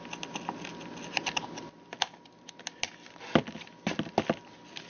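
Hobby knife blade cutting through laminating film and foam on an RC plane wing to free the flap: a scraping hiss for the first couple of seconds, with irregular light clicks throughout.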